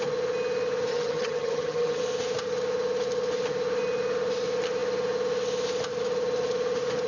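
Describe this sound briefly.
Four-lane automatic packing machine running: a loud, steady hum throughout.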